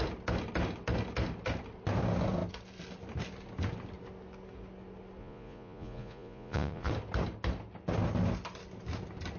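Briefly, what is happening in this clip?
Hammer blows driving a chisel into the copper windings of a dishwasher motor stator clamped in a steel bench vise, cutting the copper off for scrap. The blows come in several bursts of quick metal-on-metal strikes, each with a short ring, with pauses between. A low steady hum runs underneath.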